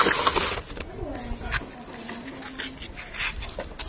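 Rustling in the first second, then scattered light taps and scrapes as a small cardboard box is handled on a concrete ledge.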